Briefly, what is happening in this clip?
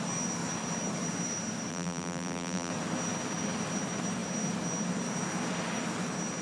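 A military helicopter's turboshaft engines and rotor running close by. A steady high turbine whine sits over the broad, even rush of the rotor and engine, swelling slightly now and then.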